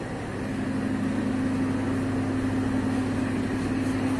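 Diesel generator of a standing passenger train's power car running steadily, a constant engine hum with a steady low tone, growing a little louder over the first second or so.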